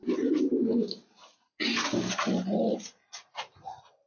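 Domestic racing pigeons cooing: two low coos, the second a little longer, each about a second, followed by a few faint clicks near the end.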